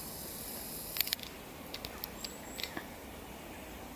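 Starlings calling from a large murmuration overhead: scattered short high squeaks and clicks, a couple of brief high whistled glides about two and a half seconds in, faint over a steady low rumble.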